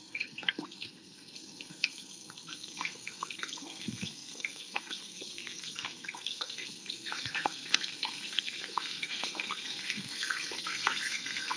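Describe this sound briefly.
Egg-washed, coated razor clams frying in hot oil in a pan: a steady sizzle with many sharp pops and crackles, growing louder and busier as it goes.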